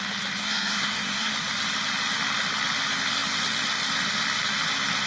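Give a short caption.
Gyroplane's engine and propeller running at a steady speed, with its rotor spinning, ahead of a short takeoff. The drone stays even throughout, with a thin, steady high whine over it.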